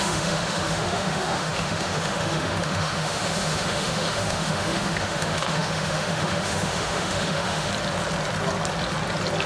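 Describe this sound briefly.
Batter-coated chicken pieces deep-frying in hot safflower oil: a steady sizzle with scattered small crackles and pops.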